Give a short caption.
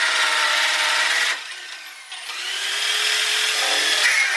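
Electric drill driving a 1950s Woden Quiksaw circular-saw attachment through a wooden board.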